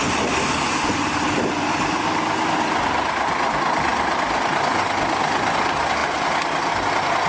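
Double-decker bus's diesel engine running steadily as the bus drives slowly past.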